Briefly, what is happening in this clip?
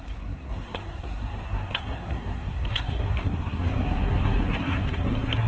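Close-miked chewing and biting with wet mouth sounds and sharp little clicks, from eating pakbet vegetables and fried tilapia with rice by hand.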